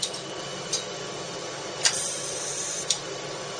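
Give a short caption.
CO2 fractional laser system running with a steady machine hum.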